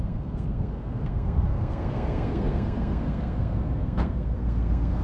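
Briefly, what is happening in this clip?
Road traffic.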